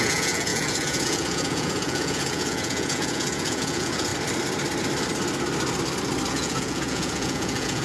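Kubota DC-105X rice combine harvester working as it cuts rice: a loud, steady engine with a fast, dense mechanical clatter from the header and threshing gear.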